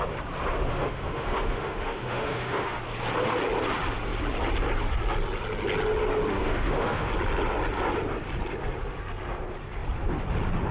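An F-22 Raptor and a P-51 Mustang flying together in formation. The Raptor's twin turbofan jets and the Mustang's V-12 piston engine and propeller blend into one steady engine roar that swells and eases a couple of times.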